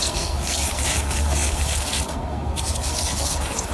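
Handheld pump sprayer's wand misting bleach solution onto a fabric fanny pack: a fine hiss in uneven spurts, broken off briefly about two and a half seconds in, over a steady low hum.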